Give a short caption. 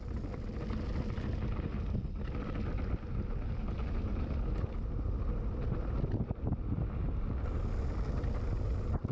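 Wind rumbling on the microphone together with the rattle of a mountain bike going downhill over a rough, rocky dirt road: tyres crunching over loose stones and a steady run of small knocks and clatters from the bike.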